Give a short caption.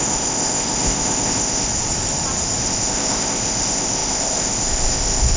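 A steady, high-pitched insect chorus.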